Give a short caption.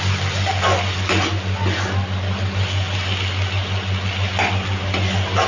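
A steel spatula scraping and knocking against a kadai while potatoes and spinach are stirred and fried.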